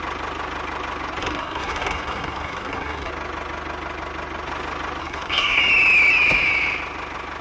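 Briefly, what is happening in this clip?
A tractor engine running steadily.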